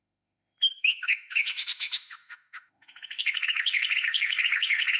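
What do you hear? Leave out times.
Yellow-vented bulbul (trucukan), a female, calling loudly.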